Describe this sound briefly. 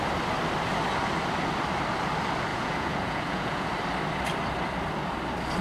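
Diesel railcar standing with its engine idling.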